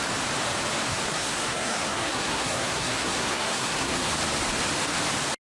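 Waterfall water rushing in a steady, even roar over rocks, cutting off suddenly near the end.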